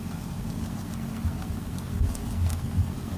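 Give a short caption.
Syrian hamsters chewing cabbage leaves: faint, crisp little crunching clicks scattered throughout.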